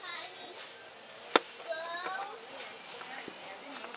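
Voices talking in a store, with a single sharp click about one and a half seconds in.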